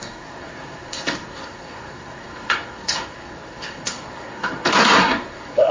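Close-up eating sounds from a person chewing a mussel: scattered mouth clicks and smacks, then a loud breathy, noisy burst about five seconds in, followed by a short hummed vocal sound that rises and falls.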